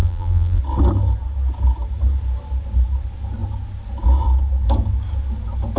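Steady low rumble aboard a small fishing boat, with a few short sounds over it.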